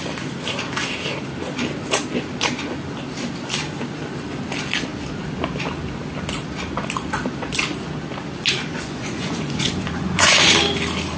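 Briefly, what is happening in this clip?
Close-miked eating of samosas: biting and chewing the fried pastry.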